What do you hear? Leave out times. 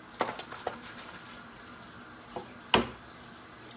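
Hen's eggs being cracked and broken open into a bowl by hand: several short sharp cracks.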